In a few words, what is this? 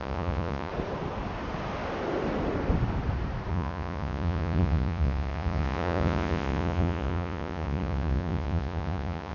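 surf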